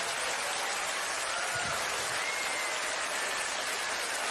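Large live audience applauding steadily.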